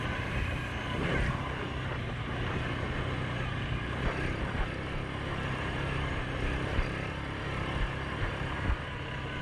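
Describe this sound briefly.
Suzuki KingQuad 750 ATV's single-cylinder engine running steadily under way on a dirt trail, with scattered sharp knocks and rattles as the machine goes over bumps.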